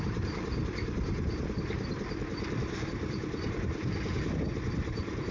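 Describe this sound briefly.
Portable concrete mixer's engine running steadily.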